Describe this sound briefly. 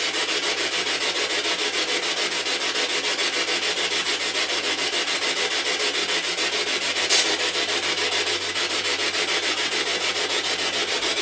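A spirit box radio scanning through stations: a steady, rough hiss of radio static.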